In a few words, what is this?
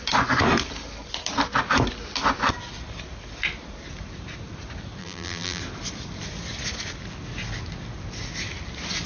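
knife whittling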